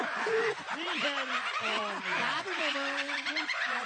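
A telephone busy signal gives a few short, even beeps at the start. Then a flock of poultry, hens and turkeys, squawk and cluck over each other without pause.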